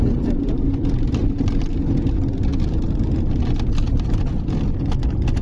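Steady low rumble of a moving vehicle heard from inside the cabin, with frequent small irregular clicks and rattles.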